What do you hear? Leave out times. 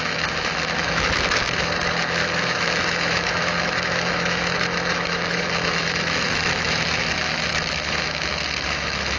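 Motorcycle engine running steadily while riding along a road, under wind and road noise on the camera's microphone.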